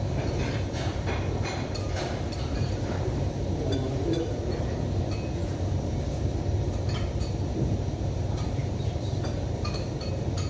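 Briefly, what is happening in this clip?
Cutlery and dishes clinking irregularly as people eat at the table, over a steady low hum of room noise.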